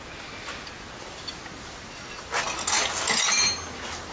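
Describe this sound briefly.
Scattered metallic clinks and knocks of an old outboard motor's carburetor air box and hand tools being handled as the box is taken off.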